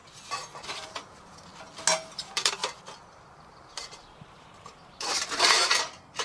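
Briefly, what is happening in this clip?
Steel plates of a Petromax folding firebox stove clinking and clattering as they are handled and slotted together.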